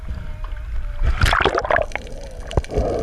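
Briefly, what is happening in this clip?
Water rushing and sloshing around an action camera as it moves underwater and at the sea surface, with excited shouts and whoops from people on the boat.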